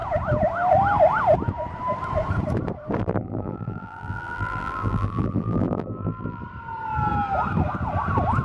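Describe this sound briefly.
Fire engine sirens.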